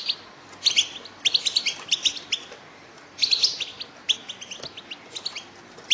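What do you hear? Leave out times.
European goldfinch calls.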